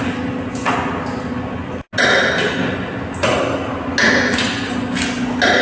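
Metal striking metal on steel pipework and valve fittings: about seven sharp, ringing clinks at irregular intervals, over a steady low machinery hum.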